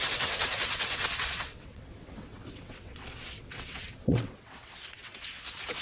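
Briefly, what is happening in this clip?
Powdered gym chalk shaken through a metal mesh strainer: a fast, steady rattle and hiss of chalk and dyed chalk chunks in the mesh.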